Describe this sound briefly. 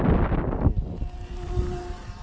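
Wind buffeting the camera microphone: a heavy, gusty low rumble.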